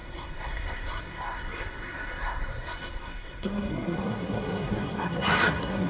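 Outdoor waterfront ambience: scattered short chirp-like calls over a steady low hum, then about three and a half seconds in a sudden change to a louder, denser low rumble. One short harsh call comes near the end.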